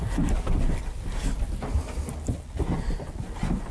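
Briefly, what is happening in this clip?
English springer spaniel searching among cardboard boxes on a carpeted floor: scattered light patter of paws, sniffing and soft knocks against the boxes.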